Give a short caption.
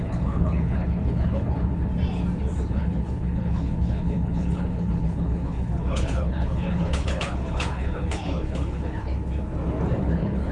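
Commuter train running, heard from inside the carriage.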